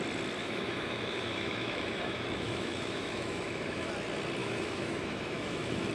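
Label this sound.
boat engine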